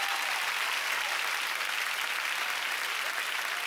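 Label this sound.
audience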